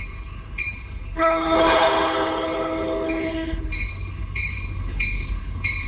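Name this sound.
train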